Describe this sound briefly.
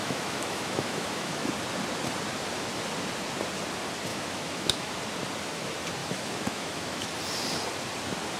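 Steady rushing of a waterfall and mountain stream.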